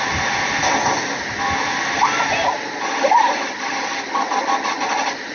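Movie trailer soundtrack from a television, picked up in the room: a steady bed of effects and score, with a few short voice sounds about one and a half and two and a half seconds in.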